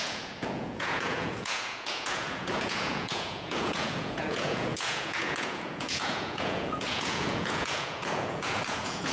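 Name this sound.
slaps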